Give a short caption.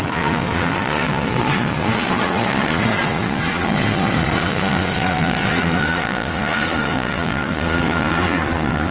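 Twin-engine jet airliner's engines at takeoff power as it climbs out and passes.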